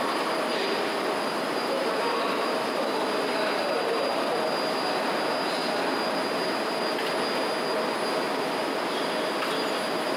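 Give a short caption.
Steady underground-station background noise: an even mechanical rush with a thin, high, steady whine over it.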